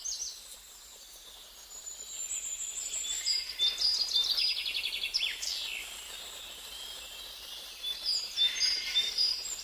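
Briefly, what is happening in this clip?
Small birds chirping and trilling in bursts of quick, high repeated notes.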